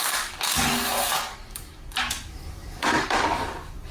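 Cordless driver with a 10 mm socket spinning out oil pan bolts in several short runs of motor whirring. Clicks of the tool and socket come between the runs.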